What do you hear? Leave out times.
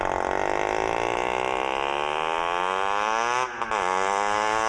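Derbi Senda DRD 50 SM's 50 cc two-stroke single-cylinder engine running with no exhaust fitted, revving up and down as the bike rides. Its pitch rises and falls repeatedly.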